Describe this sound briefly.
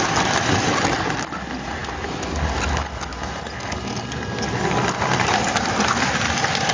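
S-gauge model train running along the track, heard from a camcorder riding on the flat car that a Flyonel Docksider locomotive pushes: a steady motor hum with wheel rumble and scattered clicks over the rail joints.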